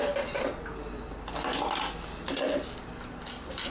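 Pieces of fried wheat-dough baati dropped by hand into a stainless-steel mixer-grinder jar, knocking and clinking against the metal in a few scattered clusters.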